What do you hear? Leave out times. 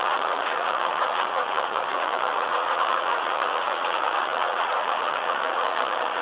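Ford Fiesta S2000 rally car's engine idling steadily.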